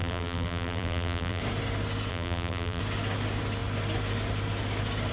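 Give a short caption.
Tractor engine running steadily under load, pulling a John Deere 327 small square baler that is baling hay, with the baler's mechanism running along with it.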